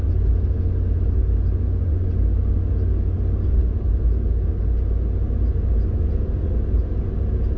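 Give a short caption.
Car driving steadily, heard from inside the cabin: an even, low rumble of engine and tyre noise.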